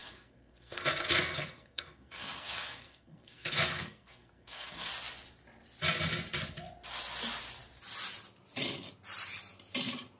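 Crisp pita chips dropped in handfuls onto a ceramic platter, rustling and clattering against the plate in short bursts about once a second.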